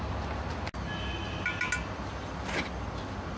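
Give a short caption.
A few sharp, ringing metallic clinks of a knife and metal dishes during vegetable prep.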